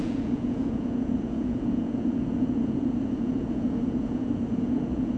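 London Underground train giving a steady low hum and rumble.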